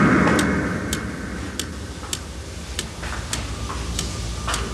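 Soundtrack of sharp, evenly spaced ticks, about one and a half a second, over a low steady drone. A rushing swell opens it and fades within the first second.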